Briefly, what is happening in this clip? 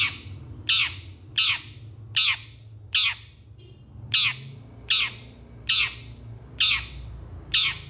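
Long-tailed shrike (cendet) giving a series of about seventeen harsh, scratchy calls, each a short rasp falling in pitch.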